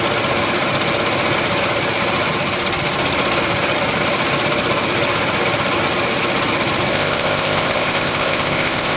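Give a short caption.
Multi-needle embroidery machine stitching at speed: a fast, steady rattle of needle strokes with a constant mechanical hum.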